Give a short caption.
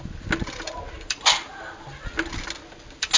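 A 1917 Amanco Hired Man stationary engine being turned over by hand on its flywheel without firing.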